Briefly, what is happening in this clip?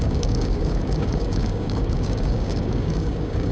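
Road noise from a moving car on a wet road: a steady low rumble of tyres and engine.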